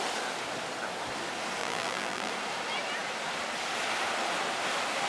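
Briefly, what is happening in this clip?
Steady wash of small surf breaking and running up a sandy beach.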